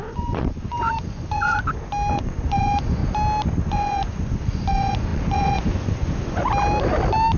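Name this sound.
variometer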